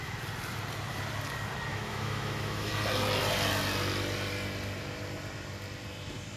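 A motorbike engine passing along the road, growing louder to a peak about three and a half seconds in and then fading. The sound drops off suddenly near the end.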